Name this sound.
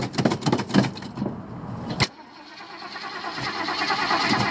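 car engine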